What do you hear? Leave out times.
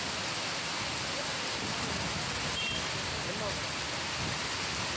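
Heavy monsoon rain pouring steadily onto a wet, flooded street, a continuous hiss.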